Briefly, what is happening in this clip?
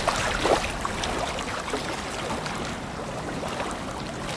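River water washing and splashing around a passing container ship and tugboat, an uneven wash broken by short splashes and a few low thumps.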